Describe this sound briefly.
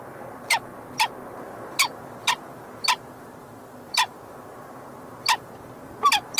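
Peregrine falcons calling on the nest ledge: about twenty short, sharp notes, each falling slightly in pitch.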